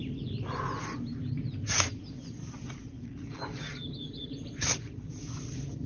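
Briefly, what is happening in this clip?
Outdoor ambience with a steady low background rumble and two short runs of bird chirps.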